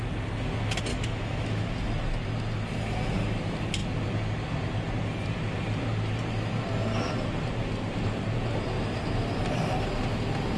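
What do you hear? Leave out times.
John Deere 7530 tractor's six-cylinder diesel engine running steadily under load, heard inside the cab while it pushes a front snowplow through deep snow.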